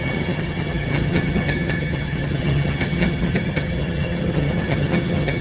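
Class 390 Pendolino electric train passing close by: a steady rumble of wheels on rail with repeated short clicks from the wheels on the track, and a few thin steady high tones above it.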